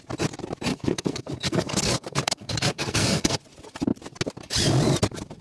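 Irregular scraping, clicking and clattering as tools and metal are handled on the bare sheet-metal floor pan of a truck cab, with a short louder noisy burst about four and a half seconds in.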